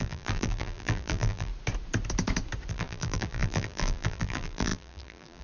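Typing on a computer keyboard: a run of quick, uneven keystroke clicks that stops about four and a half seconds in.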